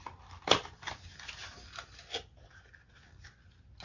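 Small cardboard box being opened by hand: a few short clicks and scrapes of card, with soft rustling of packaging between them.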